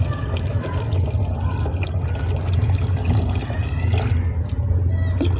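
Water poured in a steady stream from a jug into a pot of curry gravy, splashing into the liquid, over a steady low hum.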